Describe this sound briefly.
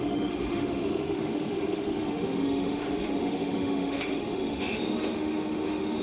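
Electric drive motor and gearbox of an RC scale dump truck whining steadily as it crawls up steel loading ramps, pitch shifting slightly with the throttle, with scattered clicks as the tyres cross the ramp rungs.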